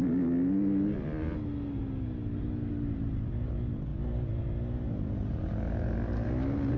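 Motocross bike engine under hard throttle, its pitch rising and then dropping off sharply about a second in, then pulling steadily with the revs rising and falling as the rider works the throttle. A constant low rumble of wind on the helmet-mounted camera runs underneath.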